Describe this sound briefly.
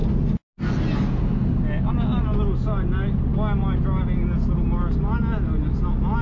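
Morris Minor's four-cylinder engine and road noise heard from inside the cabin while driving: a steady low drone under the talk.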